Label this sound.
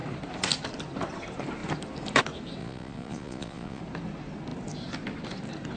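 handling noise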